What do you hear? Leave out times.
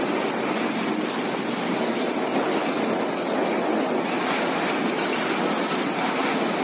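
Cyclone-force wind with driving rain, a loud, steady rush of noise that does not let up.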